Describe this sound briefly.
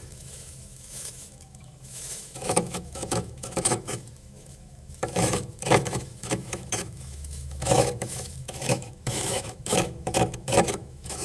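Frost built up in a freezer being scraped.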